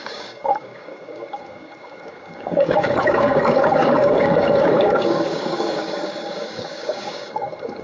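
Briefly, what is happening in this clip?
Scuba regulator breathing underwater.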